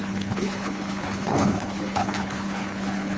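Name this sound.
cookware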